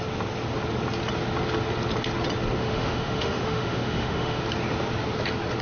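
Steady engine-like drone with a low hum and two constant tones, mixed with outdoor noise, and a few short sharp clicks now and then.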